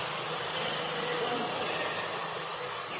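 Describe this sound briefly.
Steady high-pitched insect chorus: a continuous buzz with two shrill tones held level throughout.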